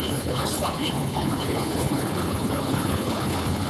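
Steady low rumble of vehicle traffic close by, loud and even throughout.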